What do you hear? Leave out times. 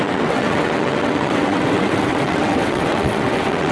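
River water rushing steadily, a dense even noise, with a few faint held low tones coming and going over it.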